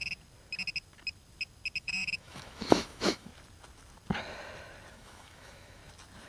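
XP MI-4 metal-detecting pinpointer beeping in short, irregular bursts as it is probed in a dug hole, signalling a metal target close by, with a quick run of beeps just before it stops. Then two sharp knocks and a sudden scraping rustle as soil is handled.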